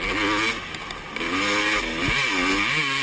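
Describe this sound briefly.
A 250 cc two-stroke motocross bike engine revving up and down hard as it is ridden through deep sand.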